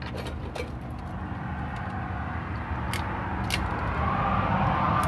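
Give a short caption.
Sharp, scattered clicks and snips of a handheld RJ45 crimp tool and the stiff ethernet wire ends being handled and trimmed.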